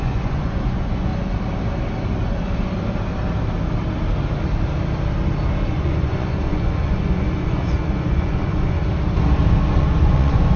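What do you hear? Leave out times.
Mercedes-Benz Unimog 1300 L truck cruising at steady speed, heard from inside the cab.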